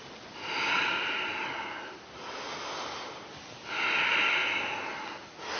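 A person breathing deliberately and audibly in a paced breathing exercise: four long, airy breaths, each a second or two, alternating louder and softer like exhale and inhale.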